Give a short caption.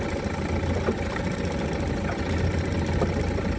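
A small fishing boat's motor runs steadily with a low drone, over a steady rush of noise.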